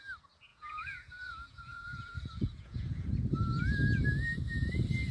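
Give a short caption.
A person whistling a wandering tune of held and gliding notes.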